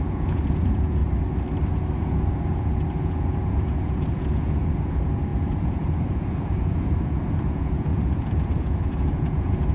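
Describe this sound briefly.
Volvo FH 500 truck's 13-litre straight-six diesel running steadily on the move, with a continuous low rumble of engine and road noise.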